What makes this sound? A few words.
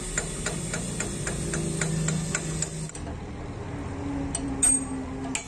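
metal clanks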